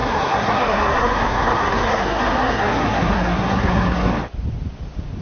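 AC Cars railbus W79978 running past, its diesel engine and running gear making a loud, steady noise that cuts off abruptly about four seconds in, leaving only wind and rustling leaves.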